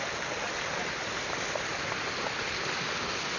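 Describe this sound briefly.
Muddy floodwater rushing and churning down a channel as it pours through a gap in an earthen embankment: a steady rushing of water.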